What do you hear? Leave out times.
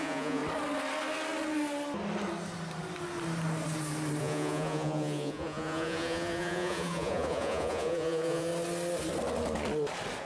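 Hillclimb race car engines, one car after another, revving hard through a hairpin. The engine pitch climbs as each car accelerates and drops as it lifts off, over and over.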